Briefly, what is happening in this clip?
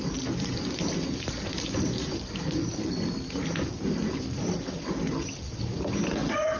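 Milk squirting in short rhythmic streams into a steel pail as a cow is milked by hand.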